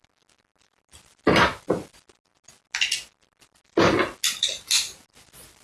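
Small plastic Lego pieces being picked up off a tabletop and pressed together by hand: about six short clicks and clatters with quiet gaps between them.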